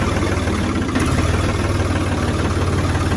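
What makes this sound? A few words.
tractor engine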